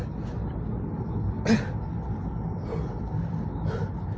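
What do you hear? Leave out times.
A man breathing hard from the exertion of a long push-up set.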